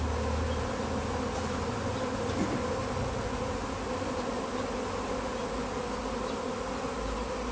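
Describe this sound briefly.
A honeybee swarm clustered on a tree branch, buzzing: the steady hum of many bees.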